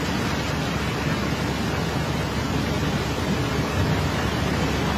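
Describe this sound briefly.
Steady rushing of water washing across a barge deck, with a low machine hum underneath.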